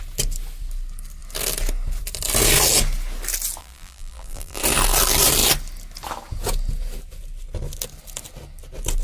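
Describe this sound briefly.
Small Velcro hook-and-loop strips being ripped off one after another.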